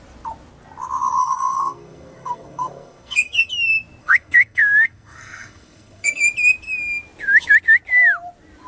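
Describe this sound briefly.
Juvenile pied butcherbird singing.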